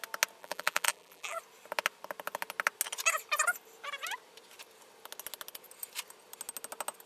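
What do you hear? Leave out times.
Hand hammer tapping thin wrought iron bars on a steel anvil in quick runs of light blows with short pauses: the bars are being straightened cold.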